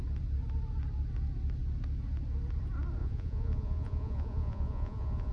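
Steady low rumble of a 2000 GMC Sierra pickup rolling slowly along a sandy dirt road, heard from inside the cab. A faint wavering buzz joins in about halfway through.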